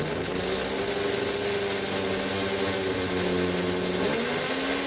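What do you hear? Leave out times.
Corded electric drill running continuously as it bores into the wall.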